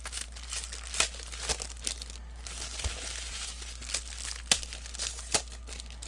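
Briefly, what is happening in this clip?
Plastic trading-card pack wrappers being torn open and crumpled: continuous crinkling with frequent sharp crackles.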